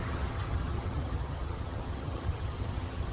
wind, rest area, Binaural recordings, Sony PCM D100+ Soundman OKM II
Miaoli County, Zhunan Township